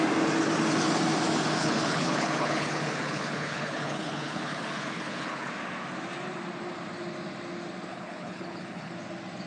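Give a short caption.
Heavy-haul diesel semi truck pulling a loaded lowboy trailer driving past close by.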